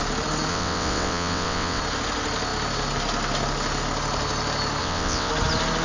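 Iveco 240E28 truck's diesel engine running steadily while driving the hooklift's hydraulics to pull the flatbed aboard, with one short knock about five seconds in.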